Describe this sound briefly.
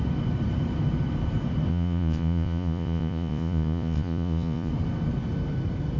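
Steady low roar of an airliner cabin in flight, heard from a window seat: jet engine and airflow noise, with a few steady whining tones riding over it and a few faint clicks.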